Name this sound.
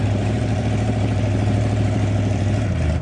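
truck engine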